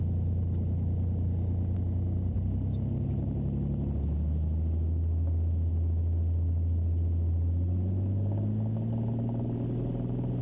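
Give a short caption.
Cessna 206's six-cylinder piston engine and propeller, heard inside the cockpit.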